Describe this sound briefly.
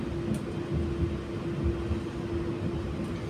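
Inside an Auckland AM-class electric multiple unit running along the track: a steady rumble of wheels on rail with a constant hum, and a few faint clicks.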